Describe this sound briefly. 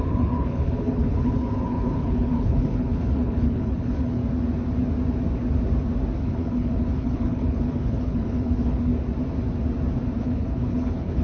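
Inside the carriage of a Sydney Trains Millennium (M set) electric train under way: a steady rumble of wheels on the rails with a constant low hum.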